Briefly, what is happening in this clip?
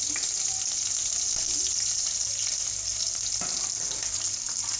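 Freshly added diced red onion sizzling in hot oil in a kadai: a steady frying hiss with a few sharp pops and spits.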